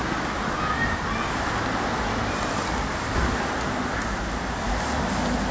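Steady outdoor background rumble, like distant road traffic, with a few faint short chirps about a second in.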